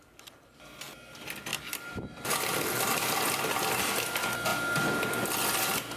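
Hotel ice machine dispensing ice into a plastic ice bucket: after about two seconds of quiet, a dense clatter of cubes dropping into the bucket, with a steady whine from the machine alongside.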